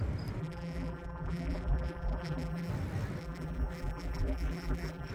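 Wind rumbling on the microphone and tyre noise of a bicycle rolling along a paved path at speed. Over it runs a train of short high chirps, about five a second, which stops for about two seconds and then starts again.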